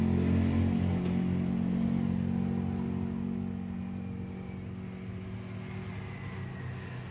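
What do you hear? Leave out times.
A motor vehicle engine revving up.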